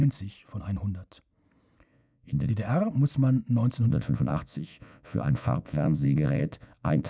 schnackenburg - deutschlandpolitisches bildungszentrum
Produktion: Deutschlandradio Kultur/Norddeutscher Rundfunk 2009
8 August 2009, 21:10